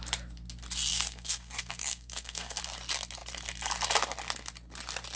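Foil wrapper of a Magic: The Gathering Core 2021 collector booster pack being torn open by hand, a run of irregular crinkling and tearing crackles.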